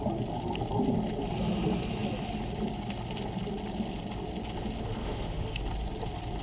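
Underwater sound of a scuba dive: a steady low rush of water, with a few faint clicks scattered through it.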